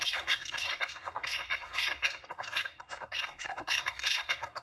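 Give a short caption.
Male chukar partridge calling.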